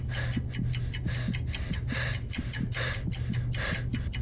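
Rapid, even ticking of a time bomb's timer, about five or six ticks a second, over a low steady hum.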